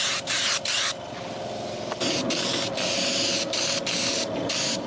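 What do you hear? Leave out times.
Hobby spray gun hissing in many short bursts as the trigger is pulled again and again, spraying thick black seat colour. Underneath runs the steady hum of a small hobby compressor.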